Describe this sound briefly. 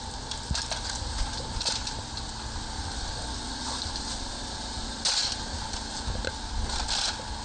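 High-pressure sewer jetter at work: a steady hiss of spraying water over a low machine drone.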